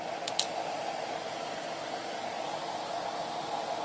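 Steady background hiss, with two light clicks about half a second in as a small glass nail polish bottle is picked up from among the others.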